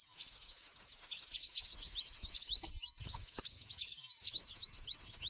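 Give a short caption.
Recorded bird calls played loud as a trapping lure.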